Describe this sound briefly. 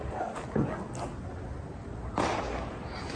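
Neighbourhood fireworks going off: sharp bangs and pops at irregular intervals, each with a short echo.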